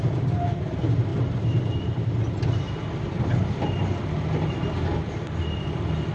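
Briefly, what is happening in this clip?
Vehicle engine and road noise heard from inside the cabin in slow, busy city traffic: a steady low hum with voices around it and short high beeps now and then.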